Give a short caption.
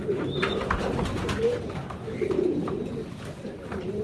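Domestic pigeons cooing, low wavering coos repeated again and again without a break, from a male puffed up in display.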